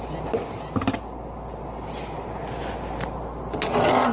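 Kitchen clatter over a steady low hiss: a few light knocks about half a second and a second in, then a denser burst of clattering near the end as things are handled around the sink and stove.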